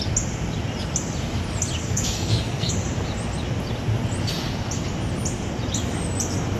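Outdoor ambience: a steady low background hum with frequent short, high bird chirps throughout.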